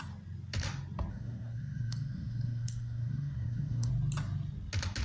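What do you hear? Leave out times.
Typing on a computer keyboard: scattered single keystrokes.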